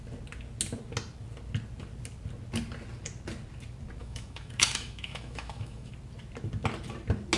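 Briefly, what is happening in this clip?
Fingers poking and squeezing slime.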